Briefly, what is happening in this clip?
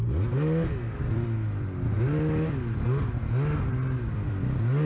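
Polaris Axys snowmobile's two-stroke engine revving up and down over and over as the throttle is worked through deep powder.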